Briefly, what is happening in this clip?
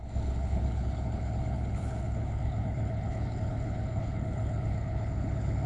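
Twin diesel freight locomotives, an EMD WDG4 and a GE WDG4G working together, running under load as the train approaches.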